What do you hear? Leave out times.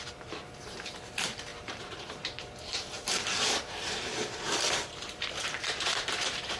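Blue masking tape being peeled off the painted plastic hull of a model and crumpled in the hand.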